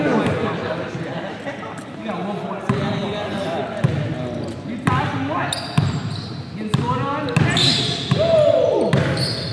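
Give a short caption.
Basketball bouncing on a gym floor in repeated knocks.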